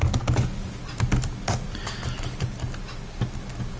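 Computer keyboard typing: a quick run of keystrokes at first, then scattered single key presses.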